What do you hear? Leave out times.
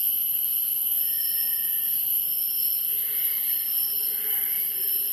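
Borneo tropical rainforest ambience: a continuous high insect drone at two pitches, typical of cicadas and crickets.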